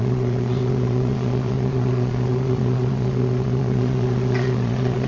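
Steady low electrical-sounding hum with a faint hiss: room tone, with no other clear sound.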